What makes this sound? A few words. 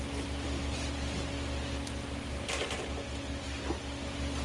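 hoof rasp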